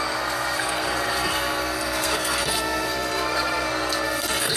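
Small rechargeable electric water pump running with a steady whine while water runs from the tap into a small sink.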